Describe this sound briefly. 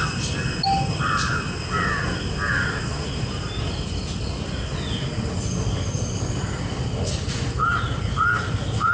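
Birds calling.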